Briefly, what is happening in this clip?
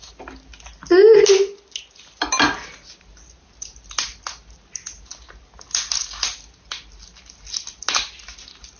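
Gloved hands breaking apart and squeezing a soy-marinated raw crab (ganjang-gejang): a scatter of small cracks, clicks and wet crackles from the shell and meat.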